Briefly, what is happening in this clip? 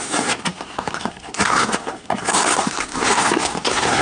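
Brown cardboard book mailer being torn open and handled.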